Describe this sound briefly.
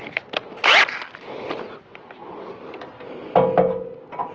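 Cordless drill boring into sheet metal that has just been sprayed with lubricant, run in trigger bursts.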